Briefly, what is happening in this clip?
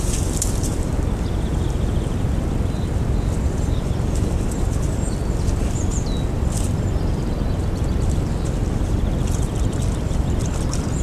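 Wild boar wallowing in a shallow muddy puddle.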